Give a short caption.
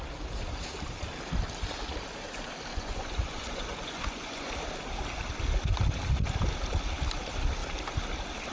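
Small mountain stream trickling steadily.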